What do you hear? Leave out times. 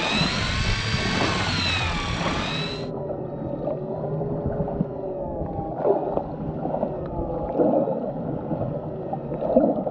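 Electric deep-drop fishing reel motor whining as it works the line.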